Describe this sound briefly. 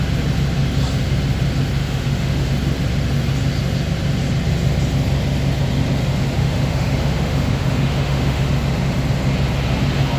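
Steady low drone of a ferry's engine heard from the lower deck, over a constant rush of water and wind.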